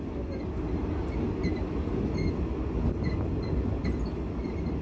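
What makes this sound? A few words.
train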